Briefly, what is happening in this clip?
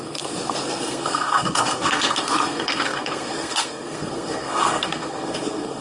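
Scattered small clicks, taps and rustles of hands handling paper-plate craft materials.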